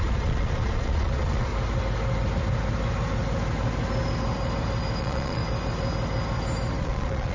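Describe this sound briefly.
1959 Ford Thunderbird's V8 engine idling steadily, heard close up in the open engine bay, with a steady whine over the running.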